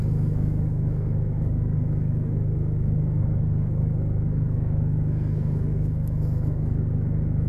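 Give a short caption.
Steady low rumble of a car heard from inside its cabin: engine and road noise.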